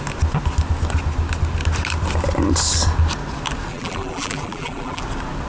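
Origami paper being pressed and creased by hand: scattered small crinkles and taps, one longer rustle about three seconds in, over a steady background hiss.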